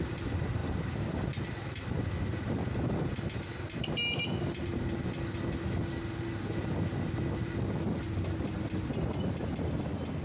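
Engine and road noise from a moving vehicle, steady throughout. A short, high-pitched horn toot sounds about four seconds in.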